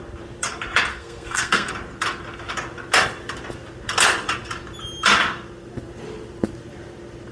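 Irregular sharp knocks and clatters, about a dozen in all, the loudest three coming about a second apart in the middle, over a faint steady hum.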